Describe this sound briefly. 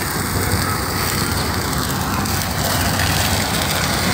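Boerewors coil sizzling on a mesh grid over hot coals, with faint crackling from the fire.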